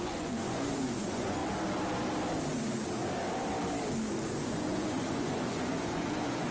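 Winged dirt-track sprint cars' V8 engines running hard as the cars race past, loud, with the pitch of several engines rising and falling as they throttle on and off.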